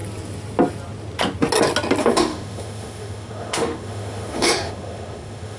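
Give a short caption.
Knife blade clicking and scraping against a metal baking sheet as partially frozen venison roast is sliced and strips are laid down.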